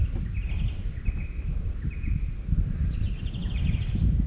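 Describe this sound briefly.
Birds calling over and over.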